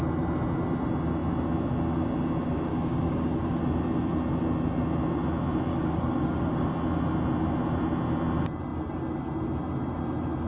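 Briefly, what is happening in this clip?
Boeing 737-800's CFM56 jet engines running steadily, heard inside the passenger cabin as a constant drone with several fixed whining tones.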